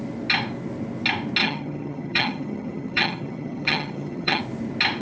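Key presses on an Ag Leader Integra display's touchscreen keyboard: eight short clicks at an uneven typing pace, one per character entered, over a steady low hum.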